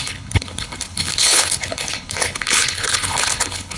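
Foil wrapper of a Pokémon trading card booster pack being torn open and crinkled by hand, with the loudest tear about one and a half seconds in, then irregular crackling as the cards are pulled out of the wrapper.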